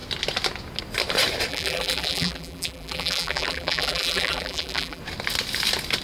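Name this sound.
food packaging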